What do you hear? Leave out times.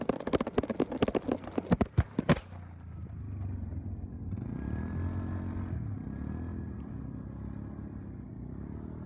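Quad bike engine running hard with heavy wind noise.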